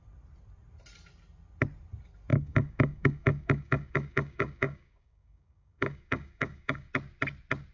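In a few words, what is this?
hammer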